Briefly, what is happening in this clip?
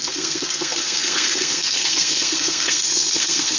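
Flour-dredged pork chops sizzling steadily in hot butter and olive oil in a stainless steel pan as they are turned over, with a few sharp clicks of metal tongs against the pan.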